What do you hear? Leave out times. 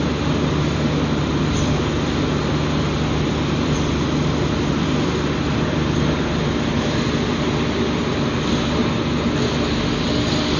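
Vaner V-S35 copper wire granulator line running, with its vibrating screen shaking copper granules: a loud, steady machine din.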